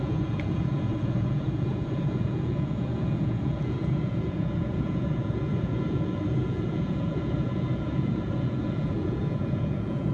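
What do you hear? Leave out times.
Cabin noise of a Boeing 777-300 heard from beside the wing: a steady low rumble of airflow and its Rolls-Royce Trent 800 engines.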